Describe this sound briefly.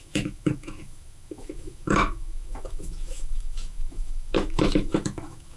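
Rusty steel pocket-knife parts being handled and pried apart on a wooden board: scattered clicks, scrapes and light knocks of metal on wood, with two brief silent breaks.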